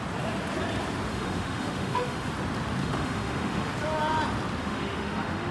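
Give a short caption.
Steady outdoor rushing noise with faint, distant voices of canoe polo players calling out on the water.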